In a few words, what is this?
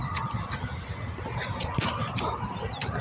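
hoof pick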